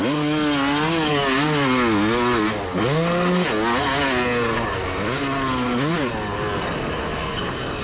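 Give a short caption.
Yamaha YZ250 single-cylinder two-stroke dirt bike with an FMF exhaust, its revs rising and falling over and over as the throttle is worked on and off, heard from a helmet-mounted camera.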